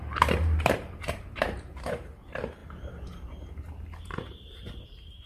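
A dog crunching dry kibble, with irregular bites about two a second at first and then more spaced out.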